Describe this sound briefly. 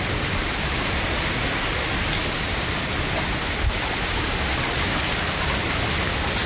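Heavy tropical-storm rain falling steadily on a swimming pool and the surrounding foliage, a constant hiss.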